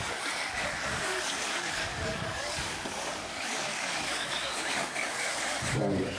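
Radio-controlled off-road racing buggies running on a dirt track, their small engines making a steady buzz with wavering whines as they rev. A louder, lower sound swells briefly near the end.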